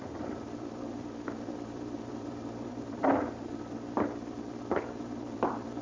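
Several knocks on a wooden, glass-paned door, under a second apart, the loudest about halfway in, over a steady hum.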